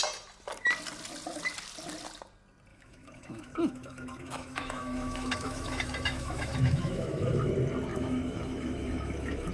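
Water rushing down the kitchen sink drain and through the pipe, like a flush. It dips briefly about two and a half seconds in, then comes back as a steady rush with a low rumble that builds over the second half.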